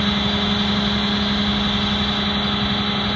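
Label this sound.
engine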